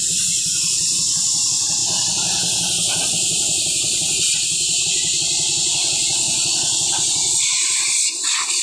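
Compressed-air hose hissing steadily as it blows cement dust off a loaded cement bulker's wheels, over the steady low beat of an idling diesel engine.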